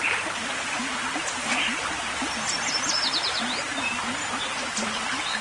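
Creek water running steadily, with small birds chirping over it: a quick string of high falling notes about three seconds in and a few rising chirps near the end.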